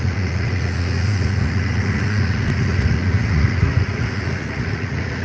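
Steady low hum of an engine running, under an even outdoor noise.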